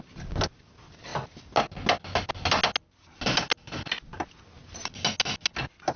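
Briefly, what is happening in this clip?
Metal hand tools clinking and clattering as they are picked up, set down and fitted to the car's front suspension: an uneven string of sharp metallic clinks with a few denser runs of rapid clicks.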